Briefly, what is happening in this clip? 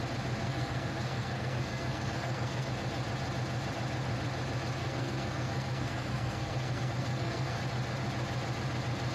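T-34/85 tank's V-2 V12 diesel engine idling steadily, heard from inside the turret as a loud, even, deep drone.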